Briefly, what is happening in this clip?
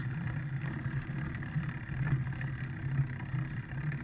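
Engine of a small vehicle running steadily with a low, slightly pulsing hum as it rides over sand.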